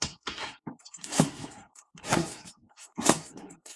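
A person's body thumping and rustling on a carpeted floor, in sharp strokes about once a second, while falling and scrambling through death-drop attempts.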